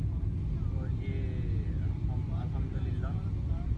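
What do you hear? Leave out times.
Steady low rumble of jet airliner cabin noise on the landing approach.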